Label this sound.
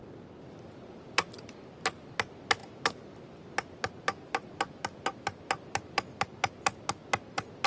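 tool strikes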